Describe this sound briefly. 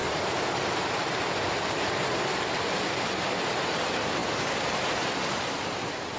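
Ocean waves breaking against lava rocks and washing up a sandy beach.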